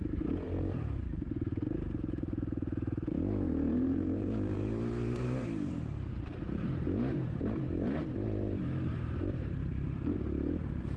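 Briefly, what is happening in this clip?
Dirt bike engine revving up and down constantly under the rider's throttle.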